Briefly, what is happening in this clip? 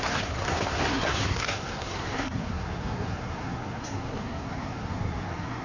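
Lake water lapping and splashing at the shore.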